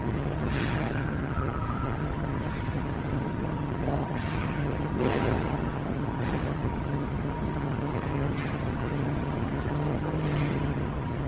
Unterbilk, Düsseldorf, Deutschland - Düsseldorf. Stadttor, elevators
Inside the Stadttor building. A huge and high glas architecture with an open centre. The sounds of elevators moving up and down in the open construction.
This recording is part of the intermedia sound art exhibition project - sonic states
soundmap nrw -topographic field recordings, social ambiences and art places